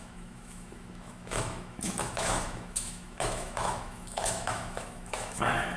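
Close-miked chewing and mouth sounds: a run of short wet smacks and clicks, about two a second, from a mouthful of chicken feet adobo and rice. A faint steady hum sits underneath.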